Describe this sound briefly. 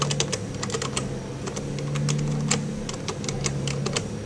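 Computer keyboard typing: runs of irregular key clicks as an email address and password are typed into a login form, over a low steady hum.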